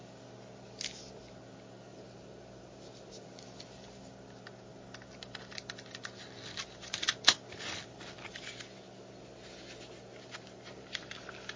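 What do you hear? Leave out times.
Small plastic clicks and rattles of a Panasonic RN-305 microcassette recorder being handled as a microcassette goes into its tape compartment and the door is closed.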